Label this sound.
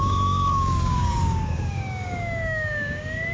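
motorcycle siren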